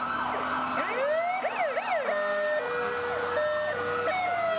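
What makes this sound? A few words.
siren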